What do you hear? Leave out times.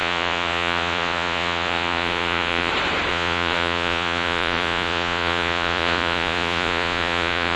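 Heavy typhoon rain pouring down together with fast-flowing floodwater rushing through an alley: a steady, loud rush of water.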